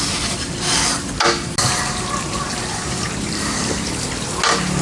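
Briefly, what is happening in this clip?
Metal straightedge dragged across a freshly poured wet concrete slab to level it: a soft, wet scraping.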